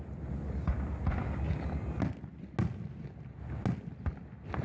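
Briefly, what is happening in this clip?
Fireworks display.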